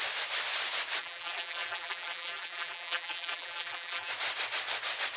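Flexible coal auger running, its spiral turning inside a 1.5-inch hose and pushing damp coal out of the open end: a steady scraping hiss that pulses about five times a second.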